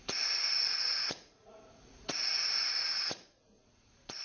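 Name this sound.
vacuum venturi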